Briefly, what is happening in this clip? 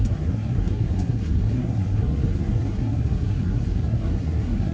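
Steady low rumble of cabin noise inside a Boeing 737-900ER jet airliner, from its engines.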